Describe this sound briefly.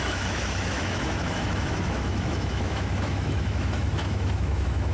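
A Class 57 diesel locomotive hauling a train of tank wagons.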